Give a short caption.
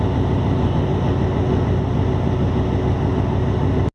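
Steady wind rumble on the microphone over the running noise of a passenger ship under way, heard on its open deck.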